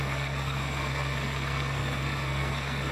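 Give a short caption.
A heavy engine running steadily with a low hum.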